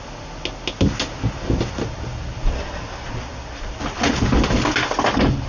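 Small hard clicks and taps of rubber stamps and a clear acrylic stamping block being handled and set down on a craft table. A couple come about a second in, a busier run starts about four seconds in, and the loudest knock comes just before the end.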